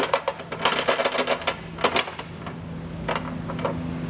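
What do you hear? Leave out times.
Carriage bolt and spacer block clicking and rattling against the inside of a steel frame rail as they are fed in on a fish wire.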